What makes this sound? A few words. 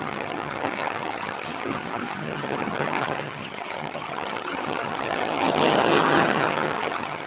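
sea waves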